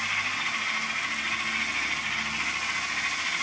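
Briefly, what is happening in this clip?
N scale model steam locomotive and passenger cars running on the helix track, climbing the grade with no helper engine: a steady hiss of the small motor and wheels on the rails.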